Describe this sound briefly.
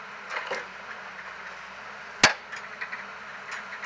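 Logset 5FT GT forwarder's diesel engine running steadily as its hydraulic crane unloads logs onto a pile, with logs knocking and clattering against each other now and then.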